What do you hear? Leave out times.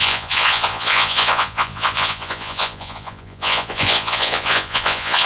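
Thin clear plastic protective film being peeled off the back of a smartphone, crinkling and crackling irregularly.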